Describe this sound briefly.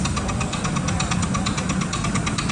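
7¼ inch gauge miniature saddle-tank steam locomotive hauling a passenger train, its exhaust beating in a fast, even rhythm with the wheels ticking over the track, growing louder as it draws near.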